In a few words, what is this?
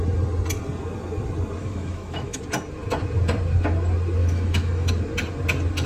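lathe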